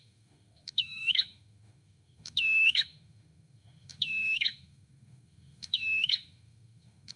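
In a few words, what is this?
tailorbird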